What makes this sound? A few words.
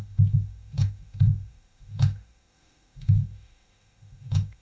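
computer mouse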